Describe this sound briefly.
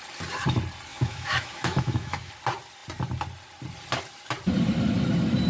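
Ground pork and diced carrots and onions sizzling in a frying pan.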